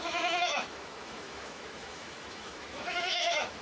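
Goat kid bleating twice: two short, high, quavering calls, each under a second long and about three seconds apart.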